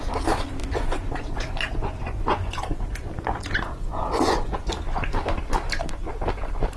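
People eating with chopsticks from bowls: chewing and biting sounds with many small clicks and taps, and one louder brief burst of noise about midway.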